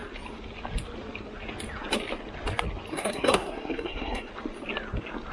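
2019 Marin Bobcat Trail 5 mountain bike rolling along a dirt and grass singletrack: tyre noise on the trail with scattered clicks and rattles from the chain and frame over bumps, the loudest burst of rattling a little past halfway.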